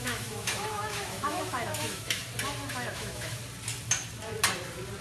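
Metal spatulas clacking and scraping on a teppanyaki griddle as fried rice is chopped and turned, over the sizzle of the rice frying. The taps come in an irregular run, with one sharp clack loudest near the end.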